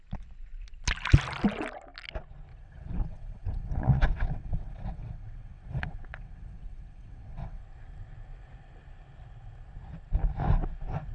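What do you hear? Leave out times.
Muffled underwater noise picked up through a camera housing: a steady low rumble with scattered clicks, and a few louder rushing bursts.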